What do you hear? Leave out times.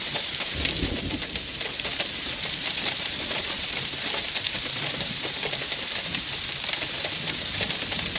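Steady heavy rain.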